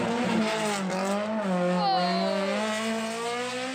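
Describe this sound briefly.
Rally car's engine revving hard as the car comes up and goes round a roundabout, its pitch dipping and rising with the throttle.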